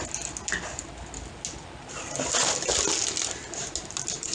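Clear plastic film on a diamond painting canvas crinkling as the canvas is handled, in faint scattered rustles with a louder stretch a little before the middle-to-late part.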